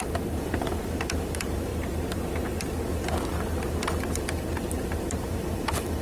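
Wildfire burning through grass: irregular sharp crackles and pops over a steady low rumble.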